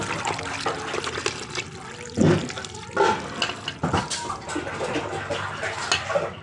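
Coconut milk being poured into a cooking pot of snails, splashing steadily onto the shells. A single knock about two seconds in is the loudest sound, with a few lighter clicks.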